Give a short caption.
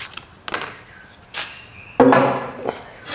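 Steel scriber scratching lines into a marking-fluid-coated metal plate along a steel rule, in two runs of short scraping strokes with quiet pauses between.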